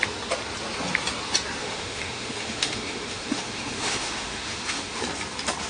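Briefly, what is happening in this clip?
Puppies moving about on a concrete floor and cloth: paws and claws pattering and scuffing, heard as a scatter of faint irregular clicks and ticks.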